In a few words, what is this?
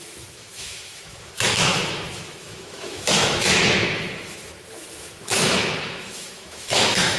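breakfall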